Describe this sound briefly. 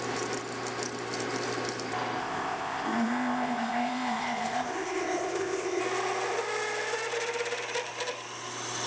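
Large metal lathe running with a steady hum as it spins an aluminium bar, first under a turning cut.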